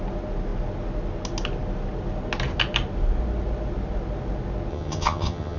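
Computer keyboard and mouse clicks from Blender shortcut keys and mouse buttons, a few sharp clicks in three small groups, over a steady low hum.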